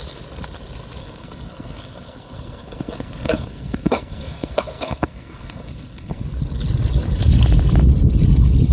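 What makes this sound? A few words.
spoon stirring pot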